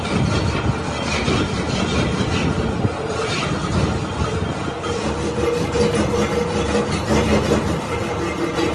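Metal lathe running, with an alloy wheel rim spinning in its chuck: a steady mechanical running noise with a faint steady hum.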